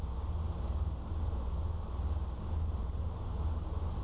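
Low, steady drone of a 2000 Sea Ray 34-foot cabin cruiser's engines running, mixed with the rush of wind and choppy water against the hull.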